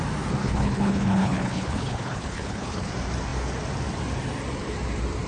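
Road traffic passing on a wet city street, a steady wash of tyre and engine noise, with one vehicle's engine louder for a moment about half a second in.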